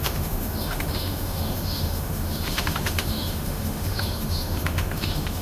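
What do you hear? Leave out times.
Typing on a computer keyboard in irregular runs of quick key clicks with short pauses, over birds chirping again and again and a steady low hum.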